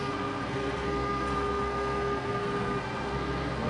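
Trunnion rotary table of a Haas VF-6SS 5-axis machining center moving under power: a steady servo whine at two pitches over an even mechanical hum, the higher pitch dropping out briefly about two and a half seconds in.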